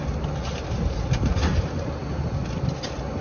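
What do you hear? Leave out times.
Low, steady rumble of a running engine, with a few sharp clinks of a metal spoon and utensils against a glass cup and bar tools.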